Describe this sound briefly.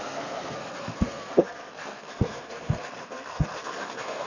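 A long pagara (red firecracker string) burning on pavement, its crackers going off so fast they merge into a steady crackle.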